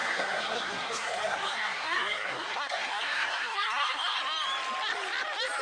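Loud laughter from many people at once, a man laughing hard among a laughing studio audience, with many voices overlapping.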